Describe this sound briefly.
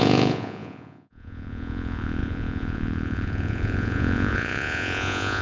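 Motorcycle engines revving and accelerating.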